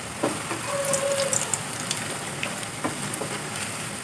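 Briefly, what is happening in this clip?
Lauki kofta balls deep-frying in hot oil in a kadhai: a steady sizzle, with a few light knocks of a wooden spatula against the pan as they are turned.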